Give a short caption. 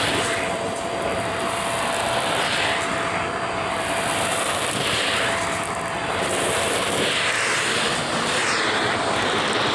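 Vacuum cleaner running with its crevice nozzle pushed into a pile of coins and small debris on carpet, sucking them up. A steady motor whine sits under a rushing airflow that swells and dips as the nozzle moves over the pile and carpet.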